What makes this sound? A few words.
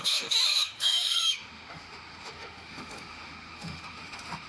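piglet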